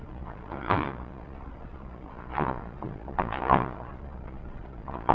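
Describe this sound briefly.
Bare feet stepping on a stage floor during a slow walk: faint, short thuds at uneven intervals, about eight in all, some close together in pairs.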